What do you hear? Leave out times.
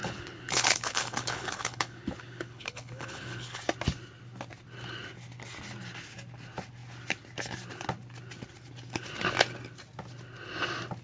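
Pokémon booster pack being torn open by hand.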